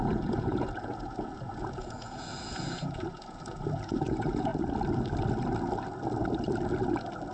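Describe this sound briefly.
Scuba diver breathing through a regulator underwater.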